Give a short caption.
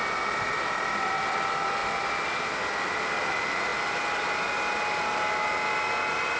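Jet engine of a jet-powered semi truck running with the truck standing still: a steady, loud turbine whine over a rushing noise, its several tones creeping slowly upward in pitch.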